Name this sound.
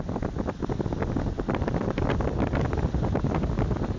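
wind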